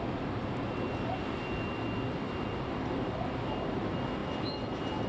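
Steady running noise of a JR 5000 series + 223 series electric train under way, its wheels rolling on the rails, heard from inside the leading car. A faint thin high tone sits over it, with short higher tones near the end.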